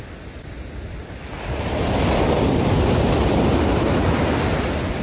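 Surf breaking on a shingle beach: the rush of a wave swells about one and a half seconds in, then slowly dies away.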